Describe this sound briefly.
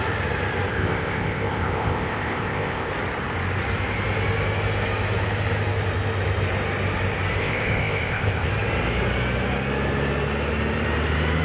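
Tracked CVR(T) armoured vehicle running: a loud, steady low engine drone that shifts in pitch a few times, with a high whine that rises and falls above it.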